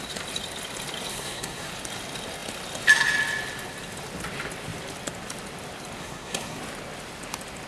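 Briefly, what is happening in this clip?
Tea being poured and strained, a steady trickle and splash of liquid.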